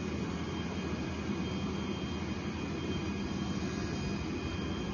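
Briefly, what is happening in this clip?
Avro Vulcan's Olympus turbojet engines running steadily on the ground, a continuous jet roar with a thin high whine over it.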